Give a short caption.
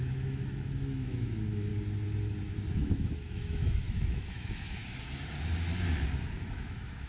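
Car traffic at a street intersection.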